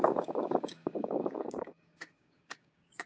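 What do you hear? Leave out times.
Hand splashing and sloshing in shallow muddy water, in uneven bursts.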